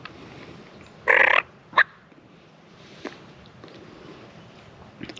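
Wild turkey calling close by: one short, loud call about a second in, followed half a second later by a single sharp note.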